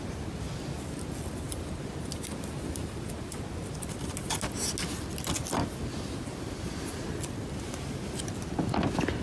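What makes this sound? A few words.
stickers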